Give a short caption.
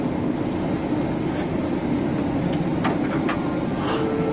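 Airliner cabin during boarding: indistinct chatter of passengers and crew over a steady background hum.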